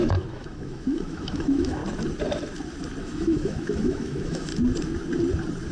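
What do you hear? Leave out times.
Underwater ambience picked up by an underwater camera.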